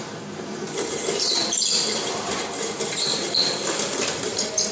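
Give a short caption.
Experimental sound-art textures.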